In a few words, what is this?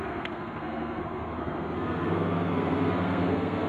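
ATV engine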